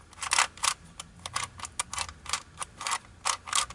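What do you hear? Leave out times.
Aluminium Rubik's Cube being twisted quickly during a solve.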